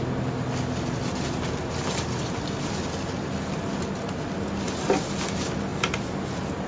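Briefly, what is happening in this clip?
Rustling and crinkling of a cardboard box and paper packaging being handled during unpacking.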